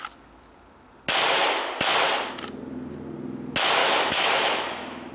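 Four loud 9mm pistol shots fired in two quick pairs, each shot ringing out with a short echo, with a fainter sharp crack between the pairs.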